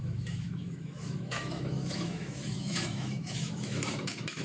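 Metal spatula scraping and clinking against a heavy martabak pan as a cooked martabak manis is loosened and lifted out, with a handful of sharp clinks around the middle and near the end. A steady low hum runs underneath.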